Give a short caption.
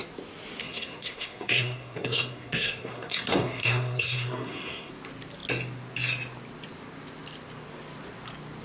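Two metal forks clinking and scraping on a ceramic plate while instant noodles are twirled and lifted, in clusters of sharp clicks with short quieter gaps, along with close-up eating sounds as noodles are slurped and chewed.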